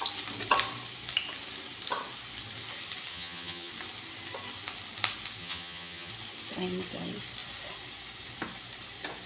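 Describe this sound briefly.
Chopped garlic and onion sizzling steadily in hot oil in a wok, with a spatula scraping and knocking against the pan in short spells as the aromatics are stirred.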